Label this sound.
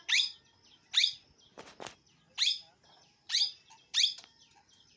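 parakeet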